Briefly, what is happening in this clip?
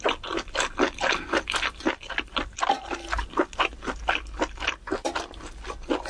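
Close-miked chewing of a big mouthful of grilled pork.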